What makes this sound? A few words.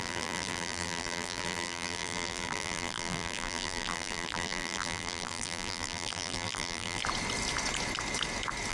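horse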